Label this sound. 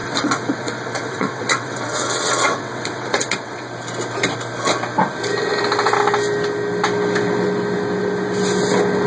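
sewing machine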